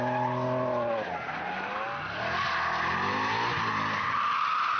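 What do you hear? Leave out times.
Drift cars sliding through a corner, one after another. The engines rev hard and rise and fall with the throttle over tyre squeal from the spinning rear wheels.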